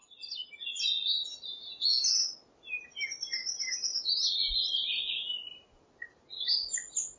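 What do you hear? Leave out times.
High chirping and twittering calls, bird-like, in short rapid phrases that often sweep downward.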